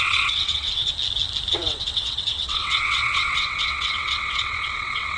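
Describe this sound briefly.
A chorus of pond frogs calling.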